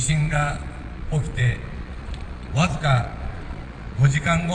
Liberty Square, Taipei - Speech - anti-nuclear
Former Prime Minister of Japan （Mr. Naoto Kan かん なおと）, Speech on anti-nuclear stance and the Japanese experience of the Fukushima Daiichi nuclear disaster, Sony PCM D50 + Soundman OKM II